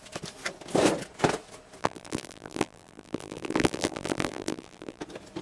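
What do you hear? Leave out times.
Toy packaging handled at close range.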